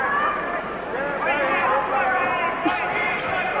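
Arena crowd shouting and cheering at a boxing bout, many voices overlapping at a steady level.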